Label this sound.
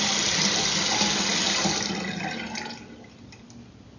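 water tap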